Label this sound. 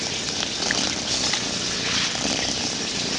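cat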